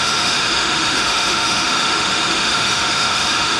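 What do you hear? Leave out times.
No. 2 tool and cutter grinder running, its abrasive wheel grinding a hardened lathe center that turns in the motorized work head: a steady grinding hiss over the hum of the motors, with several steady tones and no breaks.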